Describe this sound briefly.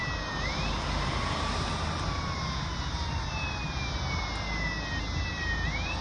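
Two emergency-vehicle sirens wailing at once: one rising and falling slowly in pitch.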